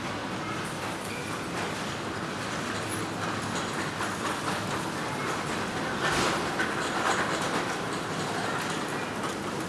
Walking though the aisles of a supermarket, different sounds, people, bone saw at the butcher
iPhone 6s plus with Shure MV88 microphone
Kiel, Germany, 4 March 2017